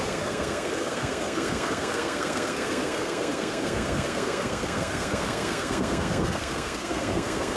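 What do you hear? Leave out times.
Steady rush of river water with wind buffeting the microphone.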